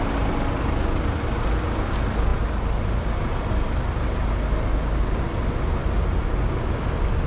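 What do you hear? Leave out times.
Road traffic running steadily past.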